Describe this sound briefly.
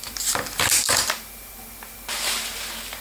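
Packaged groceries being handled and set down on a tabletop: plastic packaging crinkles and rustles, and packs and tubs land with light knocks.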